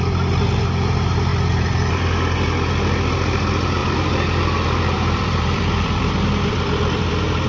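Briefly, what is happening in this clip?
Diesel tractor engines of a Swaraj and a Mahindra 575 DI running steadily under load as they pull a loaded trolley through wet sand.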